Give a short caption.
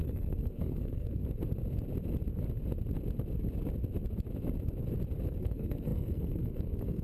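Steady low wind rumble on the microphone of a camera mounted on a Honda Gold Wing motorcycle cruising at road speed, mixed with the bike's riding noise.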